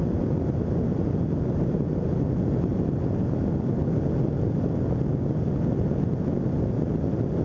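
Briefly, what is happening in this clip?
Steady wind rush buffeting the microphone over the constant drone of a flex-wing microlight's Rotax 582 two-stroke engine and pusher propeller in cruise flight.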